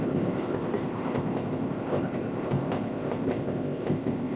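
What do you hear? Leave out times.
Seibu 6000 series electric train pulling away.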